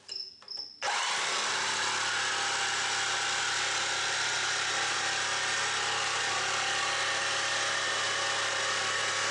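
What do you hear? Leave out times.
Black & Decker reciprocating saw with a bimetal blade cutting through the steel wall of an air-compressor tank.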